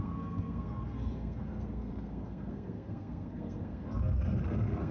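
Mitsubishi Fuso Aero Star (QKG-MP35FM) city bus's diesel engine running steadily, with a faint falling whine in the first second. About four seconds in, the engine noise grows louder and heavier.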